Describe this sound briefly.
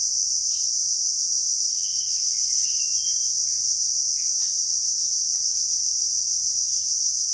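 A steady, high-pitched drone of insects shrilling without a break.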